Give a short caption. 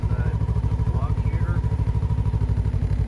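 Ski-Doo Tundra LT snowmobile's Rotax 600 ACE three-cylinder four-stroke engine idling with a steady, even low rumble.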